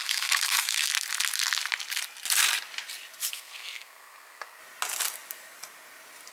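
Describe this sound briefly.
Crinkling and rustling of something being handled, with scattered clicks and knocks.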